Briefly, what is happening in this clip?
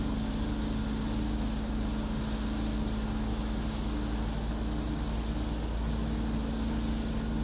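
A wake boat's engine running steadily at one unchanging pitch while under way, over the rush of water churned up in its wake.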